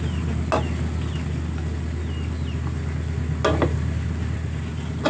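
Metal ladle stirring instant noodles simmering in a metal wok, knocking sharply against the pan three times, over a steady low hum and faint bubbling.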